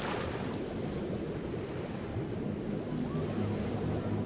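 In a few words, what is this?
underwater bubbles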